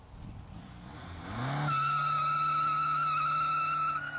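Volkswagen Gol doing a burnout. The engine revs up, and a little under two seconds in the front tyres break loose into a loud, steady high-pitched screech over the engine held at high revs. It eases off near the end.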